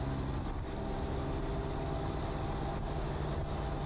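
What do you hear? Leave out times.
Car engine with a loud aftermarket exhaust running steadily at a low, even pitch, drifting slightly up and down in pitch a couple of times.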